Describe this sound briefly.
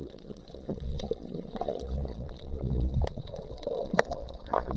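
Muffled underwater water noise picked up by a submerged camera: low gurgling and sloshing of shallow seawater, with several irregular louder surges.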